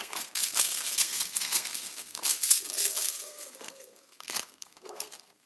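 Dense rustling and crackling of dry leaves and undergrowth being churned, as a Doberman scrabbles through it after a hedgehog. It is loudest over the first few seconds and thins to scattered crackles near the end.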